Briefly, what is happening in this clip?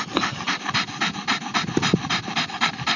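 Boston terrier panting rapidly and rhythmically, out of breath from running after a ball.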